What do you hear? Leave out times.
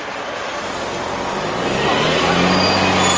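A heavy road vehicle's engine passing nearby.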